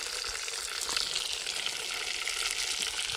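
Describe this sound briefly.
Fish frying in hot oil: a steady sizzle with small scattered crackles, over a faint steady hum.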